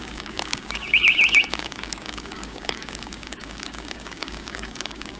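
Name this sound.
outdoor ambience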